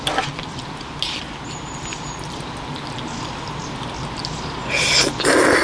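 Eating spaghetti: a few small clinks of a utensil against the bowl, then a loud slurp of noodles from a spoon about four and a half seconds in.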